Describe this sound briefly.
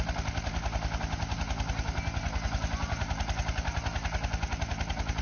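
A Bell UH-1 Huey helicopter running on the ground, its two-bladed main rotor turning. The blades make a steady, rapid thumping over the turbine's steady drone.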